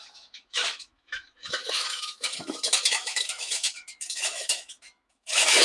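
Brass chains rattling and clinking against a brass lotus-shaped hanging piece as it is handled and set up, in irregular bursts, loudest about five and a half seconds in.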